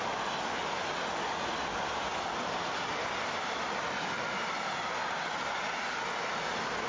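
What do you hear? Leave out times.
Freight train hauled by a Siemens ES 64 F4 (class 189) electric locomotive passing through a station without stopping.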